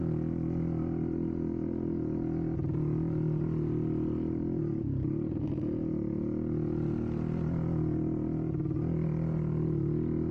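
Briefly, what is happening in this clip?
Motorcycle engine running steadily as the bike is ridden.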